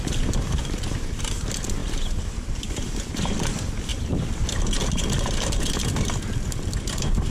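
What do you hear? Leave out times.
Mountain bike riding over a dirt trail, heard through a mounted GoPro: tyre rumble with constant rattling and clicking of the bike over bumps, louder in stretches.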